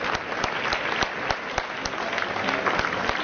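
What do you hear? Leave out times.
Audience applauding: many hands clapping steadily at once.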